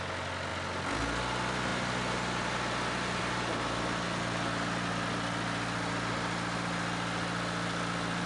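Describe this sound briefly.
John Deere 2850 tractor's four-cylinder diesel engine running steadily at low speed while the tractor is driven slowly.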